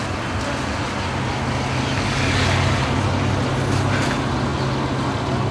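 Street traffic noise: a steady low hum and haze of vehicles, with one vehicle passing close about two to three seconds in.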